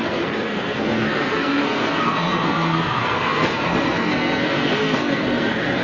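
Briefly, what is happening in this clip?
NASCAR stock cars' V8 engines running on the race broadcast audio, a steady dense noise with faint engine pitches drifting up and down.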